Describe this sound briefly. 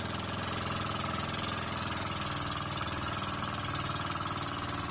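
Motorized outrigger boat's engine running steadily under way, with a constant hiss of rushing water and wind over it.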